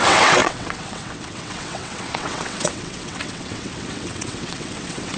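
Rustling and crunching of boots and clothing for under a second, then a quiet steady hiss with a few faint, scattered crackles from a wood fire burning in a small titanium wood stove.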